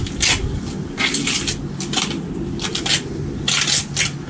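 Thick, sticky cement slurry being spread and scraped onto the back of a flagstone: a run of short, irregular scraping strokes, a few every second.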